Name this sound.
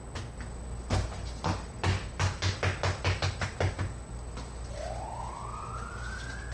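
siren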